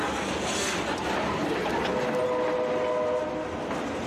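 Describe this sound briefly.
Freight train cars rolling past close by on jointed track, a loud steady rumble and clack of wheels on rail.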